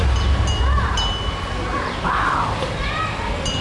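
Small metal temple bells struck a few times, each strike leaving a clear high ringing tone that hangs on before fading.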